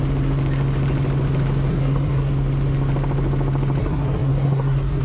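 Helicopter in flight, heard from on board: the steady, even drone of the rotor and engine.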